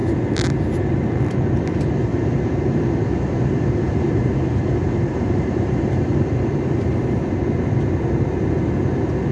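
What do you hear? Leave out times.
Steady engine and airflow noise inside an airliner cabin in flight, with a few faint clicks.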